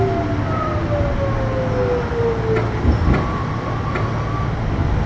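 Kintetsu 1021 series train's Hitachi GTO VVVF inverter whining and falling in pitch as the train slows under regenerative braking, over the steady rumble of the running gear. A few sharp clicks of wheels over rail joints come about three to four seconds in.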